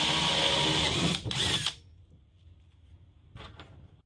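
DeWalt cordless drill driving a hole saw through plywood. It runs at speed, briefly dips and picks up again, then stops about two seconds in.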